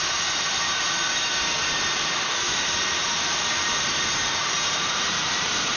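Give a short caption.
Angle grinder grinding along the edge of a steel plate, a steady high whine over a harsh grinding noise.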